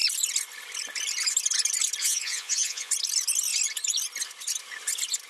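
Crinkling and rustling of gift wrap and plastic packaging as a present is unwrapped: a dense, irregular crackle with little low end.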